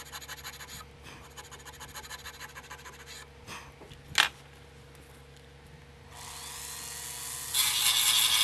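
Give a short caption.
Hand checkering tool cutting grooves into a 1911 pistol grip panel.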